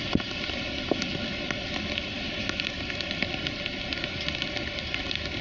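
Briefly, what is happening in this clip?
Steady rain hissing.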